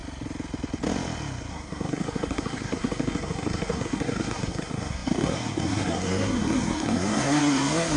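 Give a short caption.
Yamaha dirt bike engine revving up and down over and over as it is ridden over rough trail and up a steep dirt climb, with knocks and rattles from the bike over the ground.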